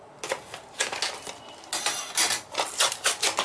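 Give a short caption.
Packaging being opened by hand: irregular crinkling and rustling of a box and clear plastic wrap, with many sharp clicks and taps.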